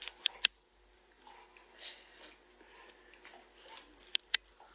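A dog and a kitten play-fighting, making a few sharp clicks and light scuffling: a cluster of clicks in the first second and two more near the end.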